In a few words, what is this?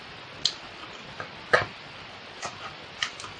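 hands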